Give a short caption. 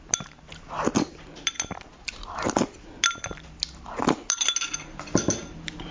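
Metal spoon clinking against a ceramic bowl several times as spoonfuls are taken from it, each clink ringing briefly.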